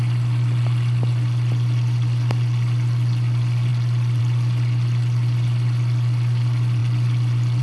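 Dishwasher drain pump humming steadily, a low vibrating drone while no water drains out of it. A couple of faint ticks about one and two and a half seconds in.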